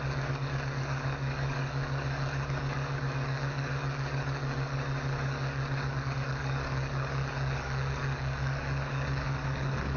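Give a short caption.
Yuneec Q500 Typhoon quadcopter's motors and propellers whirring in flight, heard from its own camera.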